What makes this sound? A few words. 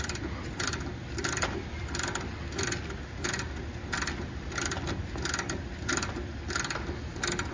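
ratchet wrench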